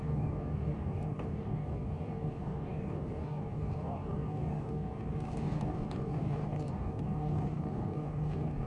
Soundscapes > Nature
East River- Calm Night hellgate bridge Queens New York
East River New York in Astoria Queens. Calm river. Stereo. Field recording using two comica vm40 mics.